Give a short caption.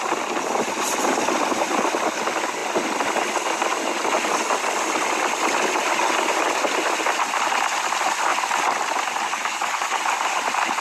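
Steady running of a small motorboat's engine mixed with a rush of water and wind, heard from aboard the boat.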